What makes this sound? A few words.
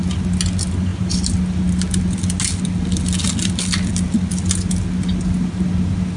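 parchment paper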